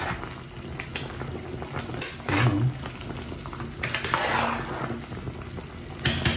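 Pot of coconut-milk chicken curry bubbling at a boil, with a few clinks of a utensil against the pot.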